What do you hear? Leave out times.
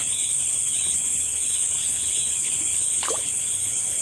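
Steady high-pitched chorus of night insects such as crickets.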